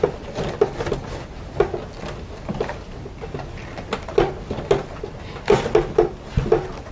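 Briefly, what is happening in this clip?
Hands working a cardboard box insert and its string ties: scattered light taps, clicks and scrapes of cardboard.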